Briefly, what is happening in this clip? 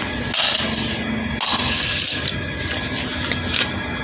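A few light metallic clinks and scrapes as a piece of steel angle bar is set and handled against a steel-tube trolley frame.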